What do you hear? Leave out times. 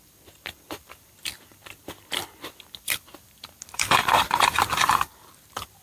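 Crisp biscuits being bitten and chewed, eaten straight off a plate by mouth.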